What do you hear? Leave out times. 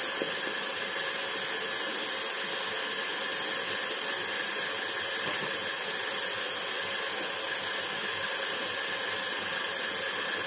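KitchenAid stand mixer running steadily at a medium speed, mixing cake batter, with a steady hissing whir.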